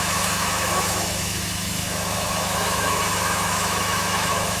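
A steady low mechanical drone, engine-like, with a faint hiss over it and no distinct beats or impacts.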